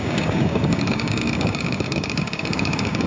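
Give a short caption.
Wind rushing and buffeting over the microphone on a moving motorcycle, with the engine running steadily underneath.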